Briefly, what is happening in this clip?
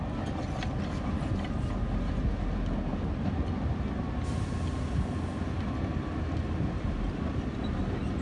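Crawler bulldozer working: its diesel engine runs steadily under load while the steel tracks clank and rattle.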